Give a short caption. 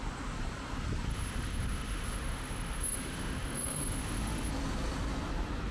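Urban road traffic.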